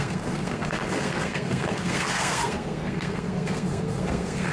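Padded mailer envelope and plastic packaging rustling as a rolled canvas is pulled out, with one louder rasping rustle lasting about half a second around two seconds in.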